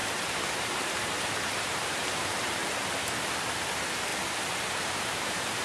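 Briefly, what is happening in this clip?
Steady, even hiss of water at the surface of the lake, heard from a camera sitting right at the waterline; no scooter motor is running.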